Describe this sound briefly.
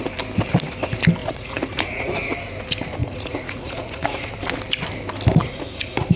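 Chewing and lip smacking of a mouthful of rice and side dishes eaten by hand, with fingers picking food off a stainless steel tray: irregular wet clicks.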